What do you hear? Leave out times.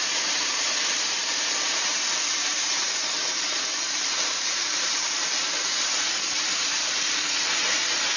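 CNC plasma cutting torch on a light aluminium gantry cutting machine, a steady hiss as the arc cuts through metal plate.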